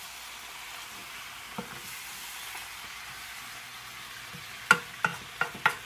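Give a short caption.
Chopped chicken and pork sautéing in a nonstick frying pan with a steady sizzle, stirred with a wooden spatula.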